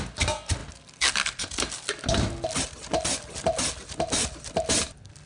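A cooking utensil clattering and scraping against a pan in a quick run of sharp knocks, some ringing briefly. It stops about five seconds in.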